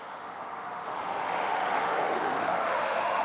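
A pickup truck passing on the highway, its tyre and road noise swelling as it approaches and staying loud as it goes by.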